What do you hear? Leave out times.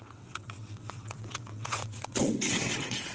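Three rifle shots from a Schmidt-Rubin 1889 firing GP90/23 handloads.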